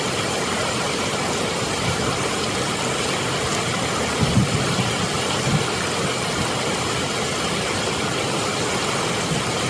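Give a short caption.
Steady rushing of water pouring over a dam spillway and through rapids.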